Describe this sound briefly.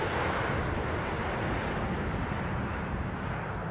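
Boeing 787 Dreamliner landing.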